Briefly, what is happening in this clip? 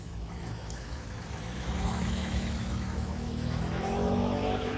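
A motor vehicle passing close by on the street.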